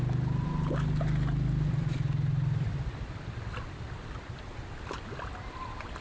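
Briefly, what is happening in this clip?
Water running steadily over a weir.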